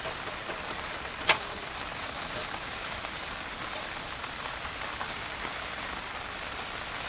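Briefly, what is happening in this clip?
Steady hiss of rain falling, broken by a few sharp clicks.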